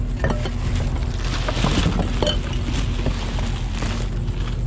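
Black plastic trash bags crinkling and loose items clicking and knocking as a hand rummages through a wheeled garbage bin, with a steady low hum underneath.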